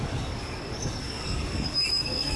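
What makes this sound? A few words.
train wheels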